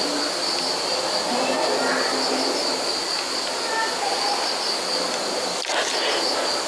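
Insects trilling steadily at a high pitch, with a faint pulsing, as background chorus; one sharp click about five and a half seconds in.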